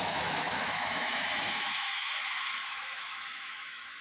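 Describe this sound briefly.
A vehicle passing on the wet street, its tyres hissing on the water.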